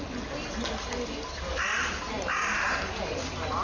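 Two harsh, raspy bird calls close together in the middle, over a low murmur of people talking.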